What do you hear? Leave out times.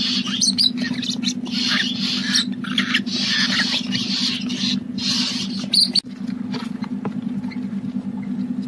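Young African lovebird chicks calling, a high chattering and squeaking mixed with sharp rustling clicks.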